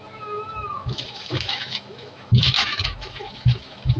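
A faint animal cry, a short rising-and-falling call, about half a second in. About two and a half seconds in comes louder rustling and handling of paper pattern pieces.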